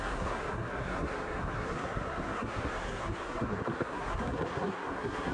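A car in motion, heard from inside: steady road and engine noise with wind buffeting the microphone.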